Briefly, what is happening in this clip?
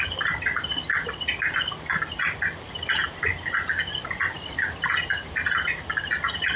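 Night chorus of many small calling animals: rapid, overlapping short plinking calls at two steady pitches.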